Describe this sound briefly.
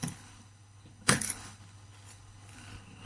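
Irregular small clicks, crinkles and short tearing sounds from handling a button-cell battery with tweezers and peeling a new SR927 cell out of its card-backed blister pack.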